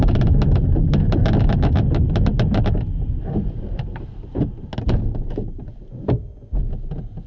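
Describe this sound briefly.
LS-4a glider's landing roll on a grass strip, heard from inside the cockpit.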